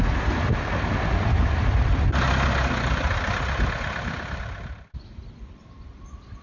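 Heavy diesel engine of a wheeled loader running steadily as it moves a boat cradle, with a couple of sharp clanks near the start. The engine cuts off about four and a half seconds in, leaving faint background.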